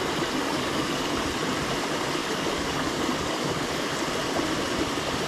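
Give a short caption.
Small mountain stream running over rocks, with water spilling from a low concrete outlet into a pool: a steady, unbroken rushing of water.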